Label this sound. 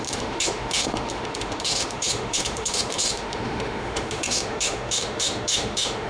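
ratchet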